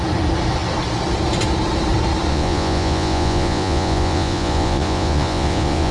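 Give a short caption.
Pickup truck road noise heard from inside the cab at about 50 mph: a steady low rumble of tyres and drivetrain with a constant hum. A few light knocks and rattles come from the fifth-wheel adapter and hitch loose in the bed.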